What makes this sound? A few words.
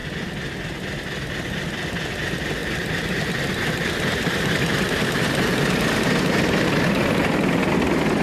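model train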